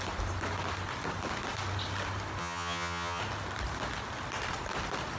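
A metal fork stirring a dry flour, salt and pepper mix in a bowl, giving faint, irregular clicks and taps as it scrapes and knocks against the bowl.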